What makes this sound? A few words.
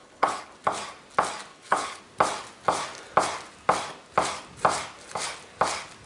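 knife chopping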